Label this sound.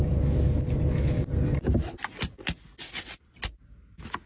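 paper wrapper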